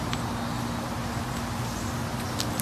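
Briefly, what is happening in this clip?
Outdoor garden ambience: a steady low hum with a few brief, sharp high-pitched ticks.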